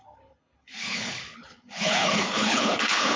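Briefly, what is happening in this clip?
Power drill driving screws down into melamine-faced particleboard in separate bursts.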